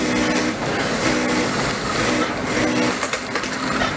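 Industrial sewing machines running in a garment workshop: a dense mechanical noise with a motor hum that starts and stops in short runs, about once a second.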